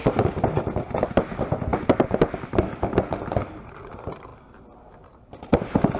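Paintball markers firing fast strings of shots, several a second. The firing thins to a lull for about two seconds past the middle, then picks up again near the end.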